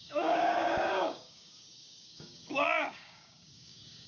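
A man's drawn-out yell lasting about a second, then a shorter wavering cry about three seconds in. He is crying out in pain from the burning heat of a very hot pepper he has eaten.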